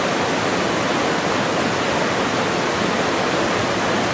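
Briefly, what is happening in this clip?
White water cascading down a rocky creek bed just above a waterfall: a steady, loud, even rush.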